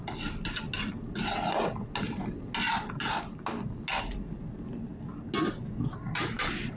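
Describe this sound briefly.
Metal ladle stirring soup in an aluminium pan, with irregular clinks, knocks and scrapes against the pan's side and bottom.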